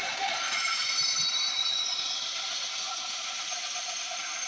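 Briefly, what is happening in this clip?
Bench belt sander grinding the rusty steel blade of a meat cleaver pressed against its moving belt.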